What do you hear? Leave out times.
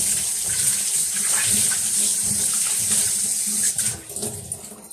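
Kitchen tap running into a stainless steel sink while a cloth rag is rinsed and squeezed under the stream.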